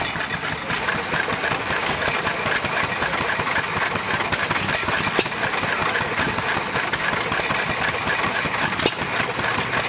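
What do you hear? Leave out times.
Small antique hit-and-miss stationary gas engine running steadily, belt-driving a geared water pump jack.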